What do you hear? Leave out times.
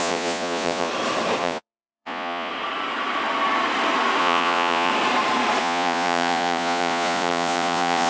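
Keihan 9000-series VVVF electric train accelerating away from a platform: its inverter-driven traction motors whine in several tones that rise in pitch step by step, with wheels clacking over rail joints.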